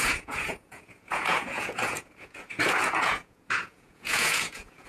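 Plastic packaging and gift wrap crinkling and rustling in about five irregular bursts as gift packages are handled and a box is opened.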